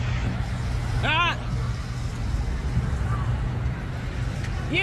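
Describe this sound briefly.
Steady low rumble of street traffic.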